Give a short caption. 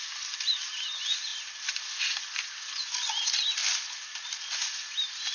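Small birds chirping over a faint outdoor background, with scattered light clicks and taps.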